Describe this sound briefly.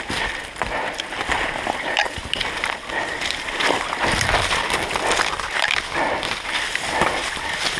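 Footsteps crunching through dry leaf litter and a person pushing through brittle undergrowth, branches scraping and twigs snapping throughout.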